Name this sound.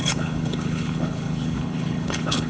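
water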